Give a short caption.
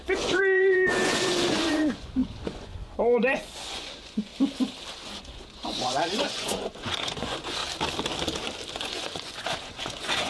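Foil-faced bubble insulation crinkling and crackling as it is cut and handled, a steady run of small crackles.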